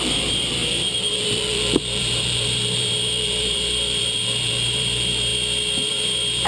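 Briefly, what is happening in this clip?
Workshop machinery running steadily: a constant drone with a steady high whine over a low hum.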